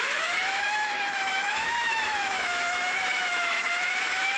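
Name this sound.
ship horn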